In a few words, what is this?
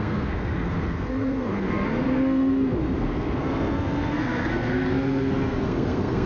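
snowmobile engine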